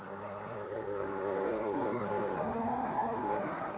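Engines of 500cc Formula 3 racing cars passing, a single-cylinder motorcycle-engine drone that swells to its loudest about halfway through and then fades.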